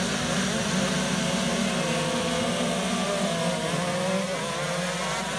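Several racing kart engines running hard at high revs as a pack of karts accelerates past, their whine wavering and rising.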